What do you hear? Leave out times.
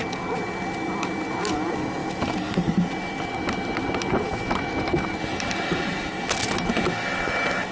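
Scattered clicks, knocks and scrapes of the plastic air filter element and housing being handled and pulled out, over a steady background hum with a faint high whine.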